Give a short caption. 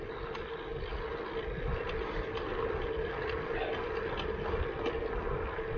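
Bicycle rolling on asphalt: a steady tyre hum with a constant tone, over the rumble of wind on the microphone, and a few faint ticks.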